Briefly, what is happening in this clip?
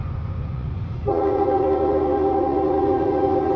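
A CSX freight locomotive's air horn sounds two long blasts over the low rumble of the approaching train.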